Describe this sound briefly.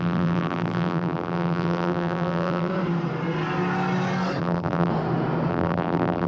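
Engines of several small hatchback banger racing cars running together as the pack races around the oval, their pitch rising and falling as they accelerate and ease off.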